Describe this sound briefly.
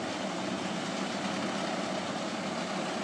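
Eschlböck Biber 84 wood chipper, driven by a Fendt 939 tractor, running steadily while it chips whole conifer tree tops fed in by its crane. The tractor engine runs under load beneath a continuous grinding roar with a steady hum.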